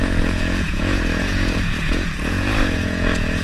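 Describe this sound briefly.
Dirt bike engine being ridden hard, the revs rising and falling as the rider accelerates and backs off through the turns, with rattling and scraping as the bike goes over rough ground. The engine pulls up to high revs several times.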